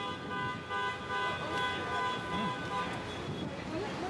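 A vehicle horn held in one long, steady blast that stops about three seconds in, over street traffic noise.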